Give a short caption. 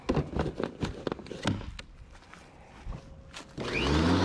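Clicks and knocks of the plastic grass catcher being handled on a Ryobi 13-inch corded electric lawn mower.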